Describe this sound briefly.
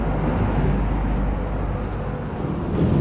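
Wind rushing over the microphone and mountain-bike tyres rolling on asphalt while riding along a road.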